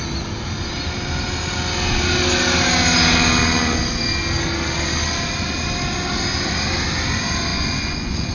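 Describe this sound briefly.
Gaui Hurricane 425 electric RC helicopter flying.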